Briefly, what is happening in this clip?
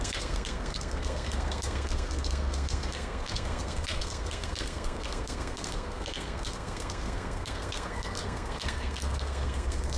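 Rain falling steadily, a constant hiss dotted with many sharp taps of drops landing close by.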